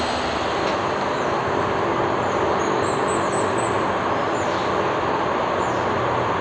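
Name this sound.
passing vehicle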